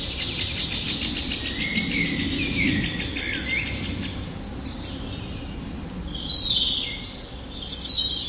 Lasne, Belgique - In the woods
Recording of the birds in the woods. The bird is a European Robin.